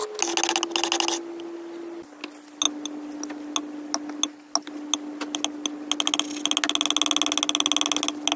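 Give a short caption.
Thick acrylic paint being stirred and smeared with a brush: wet, sticky squishing full of small clicks, coming in stretches with quieter pauses between.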